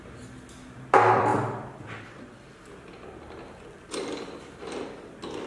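Metal-on-metal handling at a lathe chuck: one loud ringing knock about half a second in, then a few light clinks and clicks as hands work the chuck jaws.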